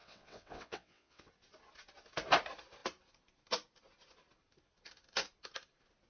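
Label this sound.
hammer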